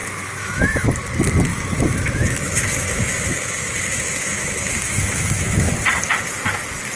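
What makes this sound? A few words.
wind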